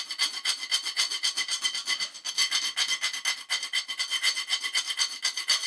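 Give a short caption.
Small hand file rasping on the selector of a Tippmann M4 airsoft rifle, in rapid back-and-forth strokes. It is cutting clearance into the selector's detent cutaways so the part moves freely.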